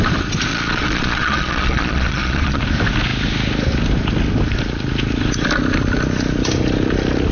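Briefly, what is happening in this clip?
Wind buffeting the microphone over a dense rumble, broken by scattered sharp knocks and rattles, typical of an on-bike camera during a mountain-bike ride over rough ground.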